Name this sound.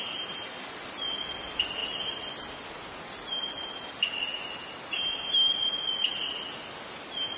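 insects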